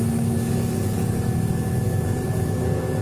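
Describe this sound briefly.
Airliner's jet engines at low thrust during taxi, heard inside the cabin: a steady low rumble under a steady high whine and several tones that drift slowly in pitch.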